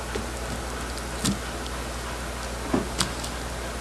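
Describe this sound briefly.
Scattered light clicks and taps as gloved fingers handle and press a water pump's white ceramic seal ring into the rubber cup of its impeller, about six in all.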